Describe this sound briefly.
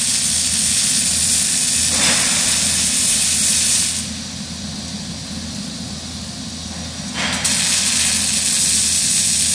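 MIG (gas metal arc) welding arc hissing and crackling as beads are laid on a steel crane truss, in runs.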